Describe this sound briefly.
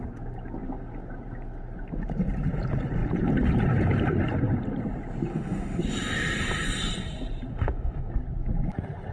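Scuba diver breathing through a regulator underwater.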